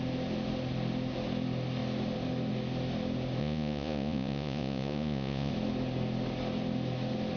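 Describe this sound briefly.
Twin outboard motors on a speedboat running steadily at cruising speed, a constant drone mixed with the rush of wake water and wind.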